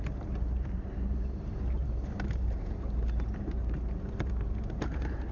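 Small boat's motor running with a steady low hum, with scattered small clicks and knocks over it.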